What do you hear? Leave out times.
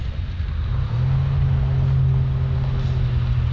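Chevrolet Colorado ZR2 pickup's engine running at low trail speed under a rough low rumble.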